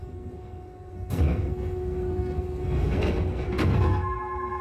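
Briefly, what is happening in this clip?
Interior of a stationary Nishitetsu 600 series electric railcar. Low steady equipment hum.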